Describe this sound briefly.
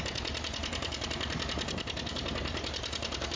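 Antique John Deere two-cylinder tractor engine working hard under load as it drags a weight-transfer pulling sled, building and holding a heavy steady pull.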